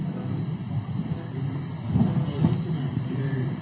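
Murmur of many people talking at once in a large chamber, with no single voice standing out and a few louder moments about halfway through.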